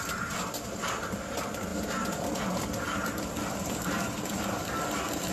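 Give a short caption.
00 gauge model train running on the layout, with a rhythmic clicking of short ticks.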